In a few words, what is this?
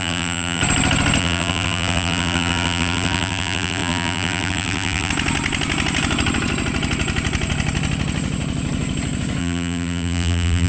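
walking tractor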